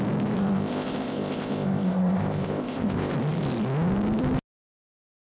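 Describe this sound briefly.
Blade 350 QX2 quadcopter's electric motors and propellers buzzing loudly, heard from a camera mounted on the drone in flight. The pitch rises and falls constantly as the motors speed up and slow down.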